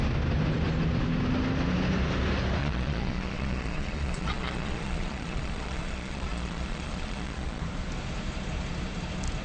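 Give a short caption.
Car running, heard from inside the cabin.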